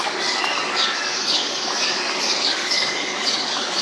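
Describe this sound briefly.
Many small birds chirping rapidly and without pause, with scattered longer whistled notes among the chirps.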